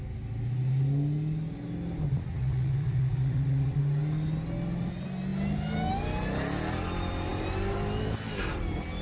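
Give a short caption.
Dodge Charger SRT Hellcat's supercharged V8 at full throttle in a hard acceleration pull, heard from inside the cabin. The engine note climbs in pitch, drops back at each upshift and climbs again, with rising wind noise as speed builds.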